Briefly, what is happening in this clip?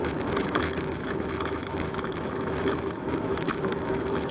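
Bicycle rolling on asphalt, heard from a camera mounted on the bike: steady tyre and riding noise with a hum.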